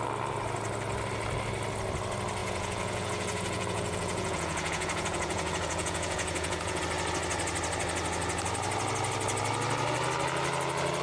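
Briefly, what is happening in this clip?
Engine and pusher propeller of an ELA-07 gyroplane in flight, a steady drone.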